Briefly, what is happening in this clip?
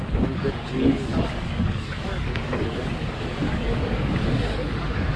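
Small motorboat's engine running steadily, with wind on the microphone.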